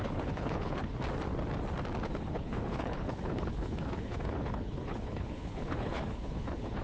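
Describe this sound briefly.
Wind buffeting the microphone held out of a moving electric local train, over the steady running noise of the train on the track.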